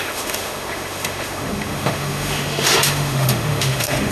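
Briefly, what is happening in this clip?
Fish curry bubbling in a metal pot over a wood-fired clay stove, with a steady hiss broken by many scattered sharp clicks and knocks.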